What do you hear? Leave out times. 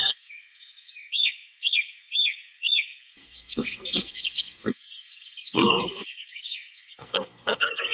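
Birds chirping steadily.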